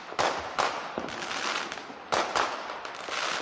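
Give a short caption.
Fireworks going off.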